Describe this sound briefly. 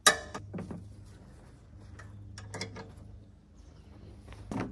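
Knocks and clunks as a plastic water jug is handled and set in place on a band sawmill's saw head.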